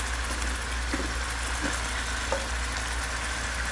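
A few soft knocks of raw carrot pieces being set by hand into a slow cooker's pot beside a roast, over a faint steady hiss.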